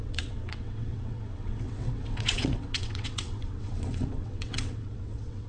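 Kitchen knife cutting through a chocolate brownie's crisp top crust, giving an irregular scatter of sharp crackles and clicks, the loudest about two and a half seconds in, over a steady low hum.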